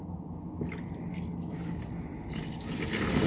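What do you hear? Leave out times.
Foam car sponges squished in a tub of soapy water.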